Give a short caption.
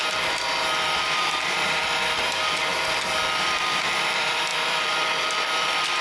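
A Hot Wheels Super Ultimate Garage's battery-powered spiral car elevator runs steadily: a small toy motor and plastic gearing whirring, with light ticking.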